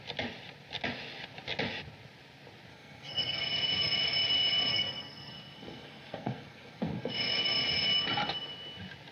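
Desk telephone bell ringing twice, each ring a steady tone of nearly two seconds with a pause of about two seconds between. The second ring stops as the receiver is lifted. A few soft clicks come before the first ring.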